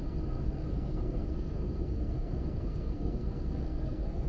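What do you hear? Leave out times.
Steady low rumble inside the cabin of an Airbus A321 as it taxis, its jet engines running at low taxi power, with faint steady tones over the roar.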